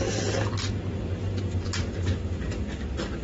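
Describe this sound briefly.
Small scattered clicks and taps of plastic press-on fake nails and their clear plastic cases being handled.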